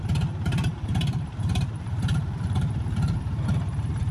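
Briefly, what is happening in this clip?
Diesel tractor engines running.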